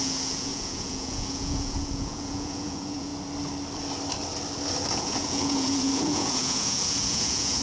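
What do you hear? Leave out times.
Jet ski engine running steadily with a constant hum over rushing water and hiss.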